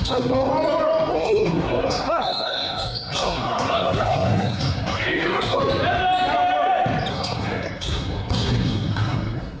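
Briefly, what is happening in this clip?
Basketball being dribbled on a hardwood gym floor during a game, with voices of players and spectators throughout, echoing in the large hall.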